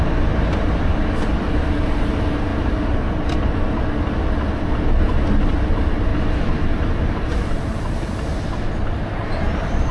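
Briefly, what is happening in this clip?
Volvo FH 460 truck's diesel engine running at low road speed, heard from inside the cab as a deep rumble that rises and falls with the throttle.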